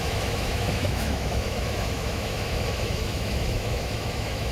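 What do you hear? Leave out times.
Steady road noise inside a moving car's cabin: tyres and engine as a low, even rumble with a light hiss above it.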